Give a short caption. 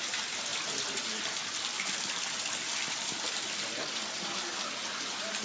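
Running water from a small waterfall splashing steadily into a pool.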